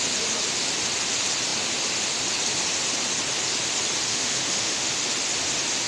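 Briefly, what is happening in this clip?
Steady rush of fast-flowing water, an unbroken hiss with no let-up.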